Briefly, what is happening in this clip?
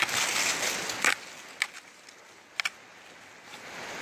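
Rustling and scraping in dry leaves and loose soil while a hole is dug by hand, with a few sharp clicks and snaps.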